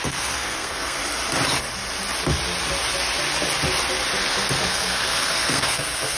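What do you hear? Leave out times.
Red spinach greens sizzling in a hot pan, a steady hiss, with a few sharp scrapes and clacks of a metal spatula against the pan as they are stirred.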